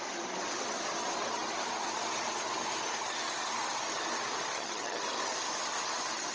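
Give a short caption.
Marx prewar tinplate toy train with its Commodore Vanderbilt locomotive running on tinplate track: a steady metallic whirring rattle of motor and wheels. It swells and fades gently as the train circles the layout.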